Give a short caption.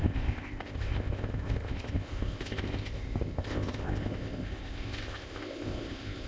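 Wind rumbling over the camera microphone and the knobby tyres of a Polygon Siskiu N7 mountain bike rolling over a rough dirt trail, with occasional knocks from the bike over bumps.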